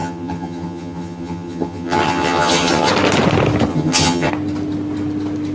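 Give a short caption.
Hand-topping a pizza.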